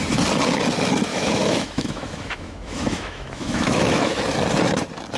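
Snow shovel blade scraping along pavement as it pushes snow, in two long strokes, the second about halfway through.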